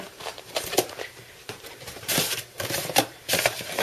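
Cardboard packaging being handled: irregular rustles, scrapes and light clicks from the box and its flaps, in short bursts separated by pauses.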